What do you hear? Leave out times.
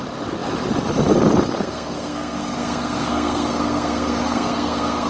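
Carrier central air-conditioner outdoor condensing unit running: a steady hum from the compressor and the top-discharge condenser fan.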